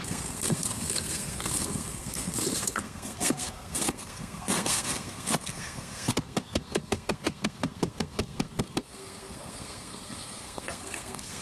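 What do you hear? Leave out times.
A cleaver cutting vegetables on a wooden board.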